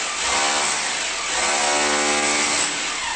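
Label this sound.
hammer drill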